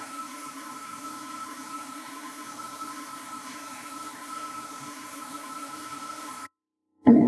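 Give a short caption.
Steady hum of compressed-air spray-finishing equipment running.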